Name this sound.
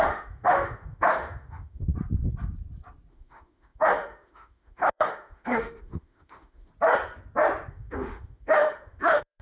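dog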